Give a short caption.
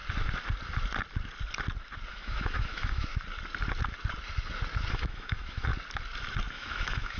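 Water splashing and sloshing right at the camera as an inflatable kayak is paddled down a river, with uneven low thumps and scattered sharp knocks over a steady rush of moving water.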